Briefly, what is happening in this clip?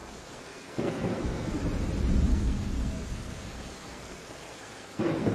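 Thunderstorm: steady rain with thunder.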